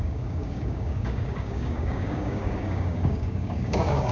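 Escalator running with a steady low rumble, with a burst of rustling and a couple of sharp clicks near the end.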